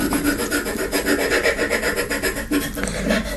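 Silver scratch-off coating on a cardboard card being scraped off with a thin pointed tool: quick, steady back-and-forth scratching strokes.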